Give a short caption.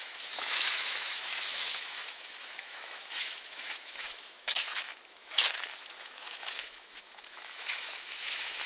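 Leaves of field plants rustling and brushing close against the microphone as the camera is pushed through them: an uneven scraping hiss with sharper swishes now and then.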